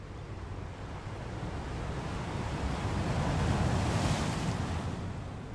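Sea waves: one wave swells and washes in, loudest about four seconds in, then fades away, over a steady low rumble.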